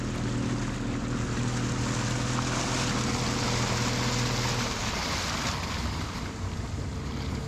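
Boat underway at sea: water rushing past the hull with wind on the microphone. A steady low drone runs under it and fades out about four and a half seconds in.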